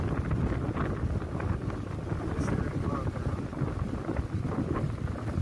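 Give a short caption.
Very heavy rain pouring down, with gusting wind buffeting the microphone in a steady low rumble and rain spattering close by.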